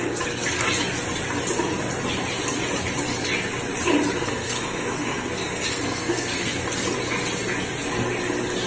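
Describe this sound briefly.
Tap water running steadily into a bathroom sink while a face is rinsed of facial-wash lather, with splashes now and then as water is cupped onto the face.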